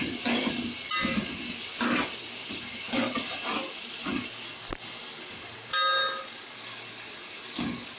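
Sliced onions sizzling in hot oil in a metal pot as they fry toward light brown, stirred with a spatula that scrapes and knocks against the pot about once a second. A sharp click comes about halfway, and a loud ringing metal clang about five and a half seconds in.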